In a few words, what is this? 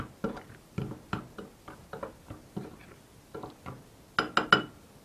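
spoon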